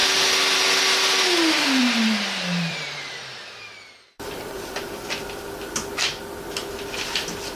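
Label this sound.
vacuum cleaner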